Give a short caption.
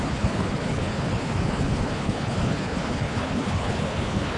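River Aire water pouring over a weir: a steady, loud rush of water. The river is running high and forceful after a day of rain.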